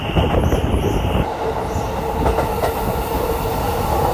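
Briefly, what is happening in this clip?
JR East E235-series Yamanote Line train pulling out and running, heard through an open window.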